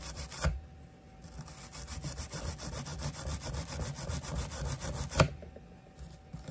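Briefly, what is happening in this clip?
Brass wire brush scrubbing back and forth over the brass bolster of a Schrade LB-5 folding knife, in quick rough strokes with a few short pauses.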